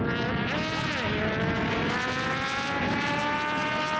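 Multirotor drone's propellers whining close to the microphone: several tones at slightly different pitches drifting slowly upward, one dipping briefly about a second in, and all falling in pitch near the end.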